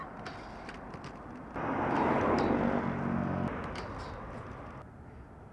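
Skateboard wheels rolling on pavement. The rush starts abruptly about one and a half seconds in, with a low rumble, and fades over the next three seconds. A few short clacks come before and after it.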